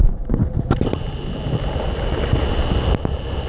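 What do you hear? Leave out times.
Small boat riding on open sea.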